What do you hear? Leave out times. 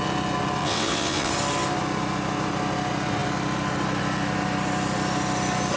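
YM3000 grass chopper running on its small petrol engine while cassava stems and leaves are fed into the blades.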